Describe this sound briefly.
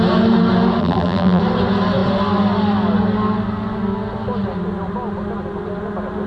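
A pack of touring race cars running hard together, several engines at once with pitches rising and falling against each other.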